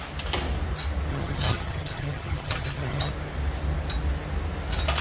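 Steel U-bolts clinking against each other and the metal tabletop as gloved hands sort them and gather them into a bundle: irregular light metallic clicks, with a quick cluster of several near the end, over a steady low hum.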